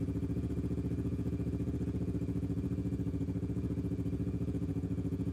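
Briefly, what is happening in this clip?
Kawasaki Versys 650's parallel-twin engine idling steadily through a full aftermarket exhaust system with a polished stainless muffler, giving a deep bass exhaust note. It is still warming up after a cold start.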